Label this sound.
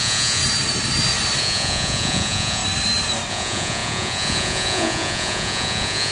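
chainsaw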